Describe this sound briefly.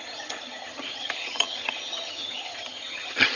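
Open-end spanner working the bolts on a Maschio rotavator's gearbox cover, giving several scattered sharp metallic clicks and clinks as the bolts are loosened. Faint bird chirps sound behind.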